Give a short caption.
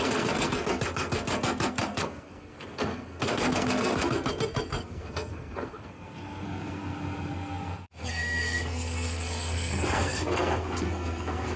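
Excavator-mounted hydraulic breaker hammering reinforced concrete in rapid, steady blows, stopping and starting a few times.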